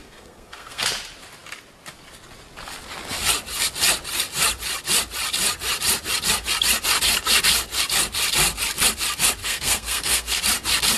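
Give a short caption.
Curved hand pruning saw cutting into a birch burl on a standing tree: rhythmic back-and-forth sawing strokes through the wood.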